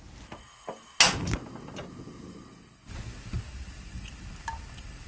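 A single sharp knock of kitchenware on a hard surface about a second in, with a few lighter clicks before and after it, then a few faint ticks.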